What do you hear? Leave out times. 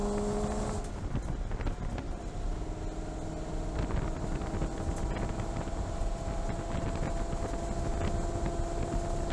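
Ford Boss 302S's 5.0-litre V8 pulling from walking pace up through the gears, its pitch rising in each gear with four upshifts.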